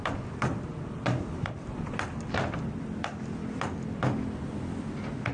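Hand hammering on a building site: irregular sharp strikes, about two a second, some with a short metallic ring.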